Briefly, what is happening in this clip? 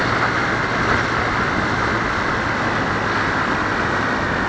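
In-flight sound from an RC plane's onboard camera: steady rushing air over the airframe, with a high propeller whine that drifts slowly up and down in pitch.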